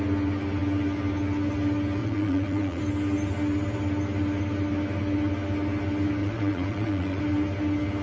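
Scania K310 articulated bus's rear-mounted DC09 five-cylinder diesel engine running steadily at an unchanging pitch, heard from inside the passenger cabin.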